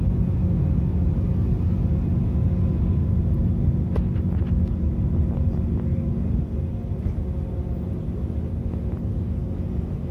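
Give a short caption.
Cabin noise of an Airbus A319 on takeoff: its jet engines at takeoff thrust over the rumble of the wheels on the runway.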